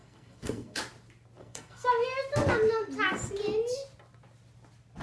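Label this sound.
child voice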